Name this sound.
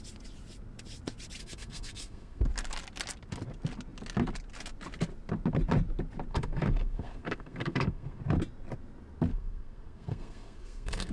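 handling noise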